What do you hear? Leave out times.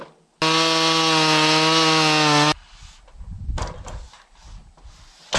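Two-stroke chainsaw on a Logosol F2 chainsaw mill running at high revs through a log, ripping a board. It runs in two stretches that start and stop suddenly, each preceded by a sharp knock.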